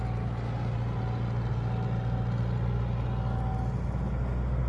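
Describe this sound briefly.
Kubota M9000 tractor's four-cylinder diesel engine idling steadily.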